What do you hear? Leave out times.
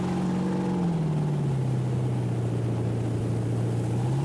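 Tow boat's engine pulling a skier up out of the water.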